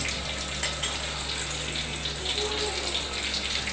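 Aromatics (bay leaves, lime leaves, bruised galangal and ginger) sizzling in hot oil in a steel wok, a steady hiss with light crackles, over a steady low hum.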